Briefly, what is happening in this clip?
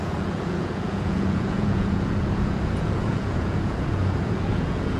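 Steady background rumble of road traffic.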